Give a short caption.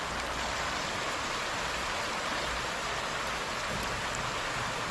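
Shallow river flowing over gravel and stones: a steady rush of water.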